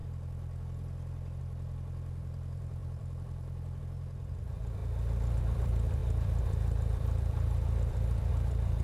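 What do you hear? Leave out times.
Cessna 172's piston engine and propeller heard inside the cabin, running steadily at idle.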